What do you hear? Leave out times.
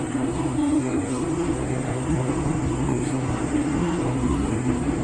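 LG Multi V5 VRF outdoor unit running.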